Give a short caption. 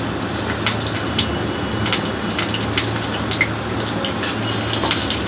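A hand rubbing dry flour with carom seeds and salt in a stainless steel bowl: faint rubbing with scattered light clicks, over a low steady hum.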